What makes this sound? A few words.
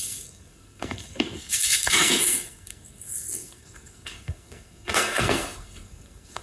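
slime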